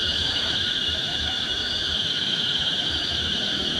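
Unbroken, high-pitched chorus of insects, a steady shrill sound that holds at the same level throughout.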